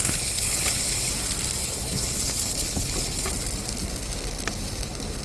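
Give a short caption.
Masala-coated fish sizzling in oil on a dosa tawa, cooked through. The sizzle slowly fades.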